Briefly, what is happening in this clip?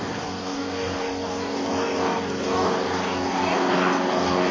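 Propeller-driven aircraft flying over.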